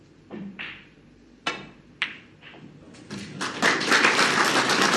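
A sharp click of snooker balls about two seconds in, then audience applause that starts up over the next second and carries on loudly.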